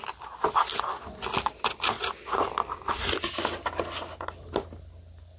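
Cardboard toy box being torn open by hand: irregular ripping and crackling of the paperboard for about four seconds, then it dies down to a few faint rustles.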